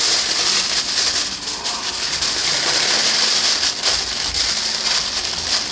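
Aluminium foil crinkling and crackling with many small clicks as it is folded into an elongated packet around alder wood chips.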